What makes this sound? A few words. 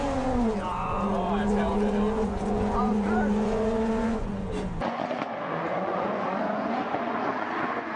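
car engine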